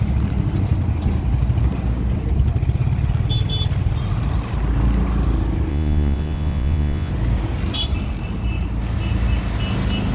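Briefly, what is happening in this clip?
Auto-rickshaw engine running with a steady low throb while riding in traffic, with short high horn beeps from nearby vehicles several times.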